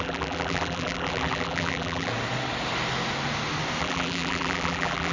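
Street traffic noise: a steady rumble of vehicles with a low engine hum.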